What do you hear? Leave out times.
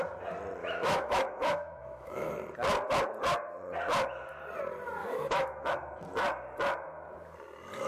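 A large shepherd-type dog barking aggressively over and over in quick volleys, teeth bared: an agitated, defensive dog.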